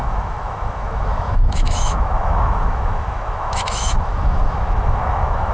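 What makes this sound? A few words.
camera shutter sound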